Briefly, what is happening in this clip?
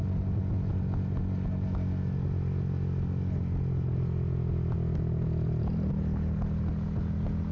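Yamaha XSR155's single-cylinder engine running at cruising speed through a DIY full-system aftermarket exhaust, heard from the rider's helmet.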